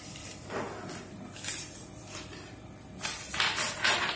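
A tarot deck being shuffled by hand: soft, brief rustling swishes of the cards sliding against each other, a few spaced apart and then a busier run of them about three seconds in.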